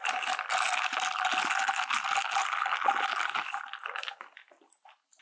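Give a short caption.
Close-miked chewing with wet mouth clicks and smacks, irregular and continuous.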